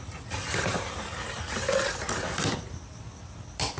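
Magnetic-tipped extension tool scraping and clicking about inside a drain pan of used motorcycle oil while fishing for the drain plug: soft rustling with a few sharp clicks, the loudest near the end.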